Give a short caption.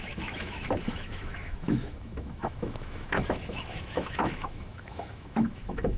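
Water sloshing against the hull of a small fishing boat, with irregular sharp knocks and clicks in the boat.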